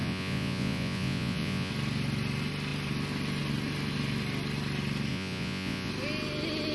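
Small pull-start petrol engine running steadily, driving the steel rollers of a sugarcane juice press as cane is crushed.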